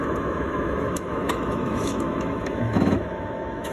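ROEST sample roaster's cooling tray fan blowing air steadily through freshly dropped roasted coffee beans, with a thin steady whine and a few scattered sharp clicks.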